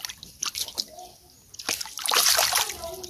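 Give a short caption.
Bare feet stepping and sloshing through a shallow muddy puddle, splashing water in irregular bursts.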